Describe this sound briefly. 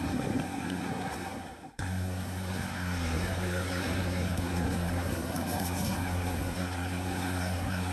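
Heavy diesel engine of an earthmoving machine running steadily under load, a deep even drone.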